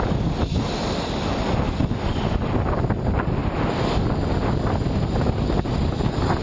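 Heavy wind buffeting on a GoPro clamped to a moving Sydney R-class tram's trolley pole, mixed with the tram's running rumble and vibration carried up the pole. A few faint knocks come through at intervals.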